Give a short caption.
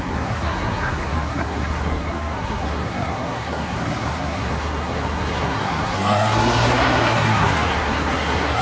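Fire department tower ladder truck's engine rumbling as it pulls out and drives off.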